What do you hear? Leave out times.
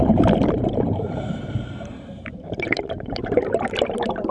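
A diver's exhaled air bubbling out underwater, heard through an underwater camera.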